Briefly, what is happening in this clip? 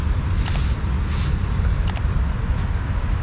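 Tabby cat hissing in short bursts, with a couple of brief cries, over a steady low wind rumble on the microphone.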